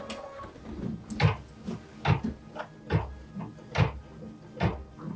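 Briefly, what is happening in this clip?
Baby Lock embroidery machine being loaded and starting the tack-down line. The hoop clicks into the embroidery arm.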